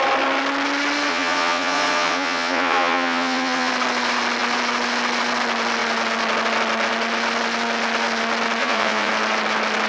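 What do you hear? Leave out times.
A racing motorcycle's engine running hard at speed, heard from onboard with wind rushing over the microphone.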